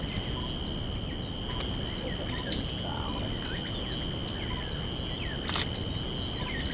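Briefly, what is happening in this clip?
Rainforest sounds: many short, very high-pitched chirps come and go over a steady, high insect drone.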